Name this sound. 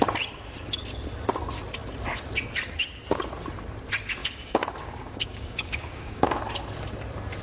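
tennis racket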